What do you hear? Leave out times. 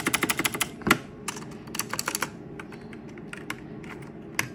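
HP GK320 mechanical keyboard being typed on.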